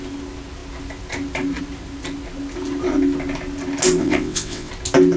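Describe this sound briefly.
Plastic parts of a Transformers action figure clicking as they are handled and moved through its transformation: scattered light clicks.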